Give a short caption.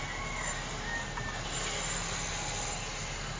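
Hammer striking a steel drift against the circlip in a Bajaj RE front hub, seating it over the new wheel bearing.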